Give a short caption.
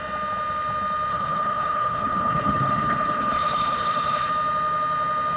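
A scuba diver breathes through a regulator, with slow swells of exhaled bubbles.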